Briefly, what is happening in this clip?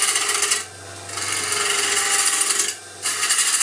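A few faint clicks.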